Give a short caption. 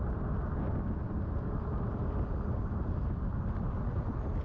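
Steady wind rush and road noise on a GoPro action camera's microphone while riding at speed.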